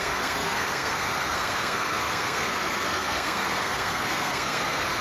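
A steady, even hiss with no voices or distinct events.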